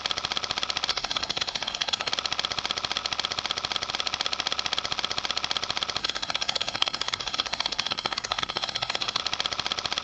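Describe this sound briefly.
Cine film projector running: a steady, rapid, even clatter from the film transport.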